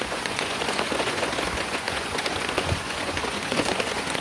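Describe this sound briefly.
Steady rain falling on a wet concrete rooftop: an even wash of noise made of many small drop impacts, with no let-up.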